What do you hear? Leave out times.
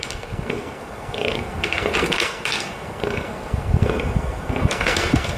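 Two fallow deer bucks fighting in the rut, their palmate antlers clashing and rattling together. The rattling comes in three bouts of rapid clicks.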